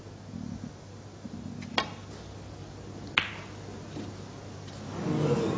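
Snooker balls: a click about two seconds in as the cue strikes the cue ball, then a sharper click about a second and a half later as the cue ball hits the object ball. Near the end an audience murmur rises.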